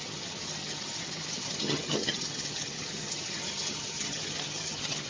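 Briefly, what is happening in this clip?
Raw chicken pieces sizzling in melted butter in a frying pan. There are a few short knocks and scrapes as the pieces are added and stirred with a spoon.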